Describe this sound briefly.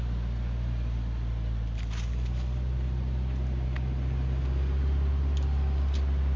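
Heavily loaded Hoa Mai log truck's diesel engine running steadily at low revs as it crawls down a steep dirt track.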